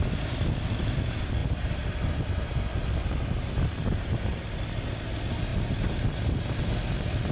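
Steady low rumble of a 2014 Honda NC750X motorcycle under way: wind on the microphone mixed with engine and road noise.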